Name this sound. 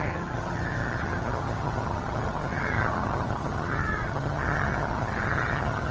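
crow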